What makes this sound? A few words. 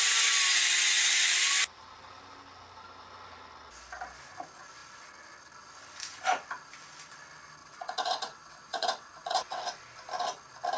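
bandsaw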